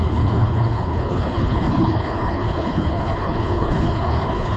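Intermodal freight train cars, stacked containers and trailers, rolling steadily past: a continuous loud noise of steel wheels running on the rails.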